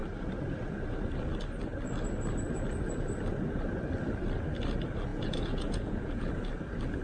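Steady wind and road noise on the microphone of a rider in motion: an even rumbling rush with no clear engine note. A faint thin high whistle is heard briefly about two seconds in.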